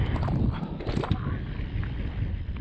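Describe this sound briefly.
Wind buffeting the action-camera microphone on a fast mountain-bike descent, a steady low rumble, with the Radon Swoop enduro bike rattling and knocking over rough trail: several sharp knocks.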